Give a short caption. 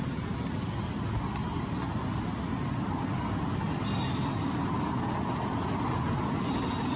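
A steady, high-pitched insect drone over a low rumble that slowly grows louder.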